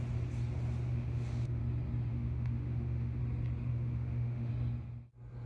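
Steady low mechanical hum of workshop machinery, which cuts out for a moment a little after five seconds in and then resumes.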